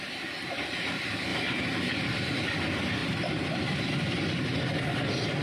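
Red Bagnall 0-4-0 saddle tank steam locomotive working a train of coaches past on the rails. Steam hisses from its open cylinder drain cocks. It grows louder about one and a half seconds in as it comes close.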